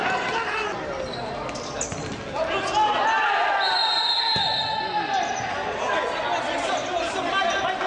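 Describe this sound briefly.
Futsal match in a sports hall: players' shouts and a ball being kicked and bouncing on the hard floor, with the hall's echo.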